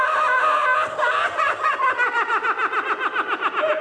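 A performer's voice holding a high, steady cry, which breaks about a second in into a long, fast cackling laugh made of many short pulses, each falling in pitch.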